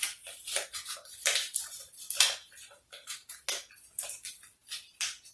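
A small folded slip of paper being unfolded by hand: faint, irregular crinkling and rustling, several crackles a second.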